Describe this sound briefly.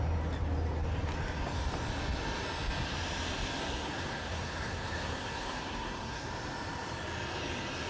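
Handheld heat gun blowing steadily.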